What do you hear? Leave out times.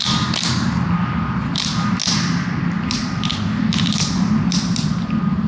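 A click-type torque wrench's handle being twisted to set it to 90 ft-lbs: about a dozen sharp, irregularly spaced clicks from the adjustment mechanism, over a low steady hum.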